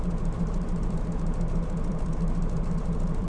Tallinn, Baltijaam Tallinn-Tartu train engine - Tallinn, Baltijaam Tallinn-Tartu train engine (recorded w/ kessu karu)
hidden sounds, rattling of an access plate to the engine of a Tallinn-Tartu train at Tallinn's main train station.